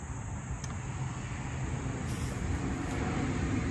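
Low, steady background rumble of room noise with a faint click about a second in.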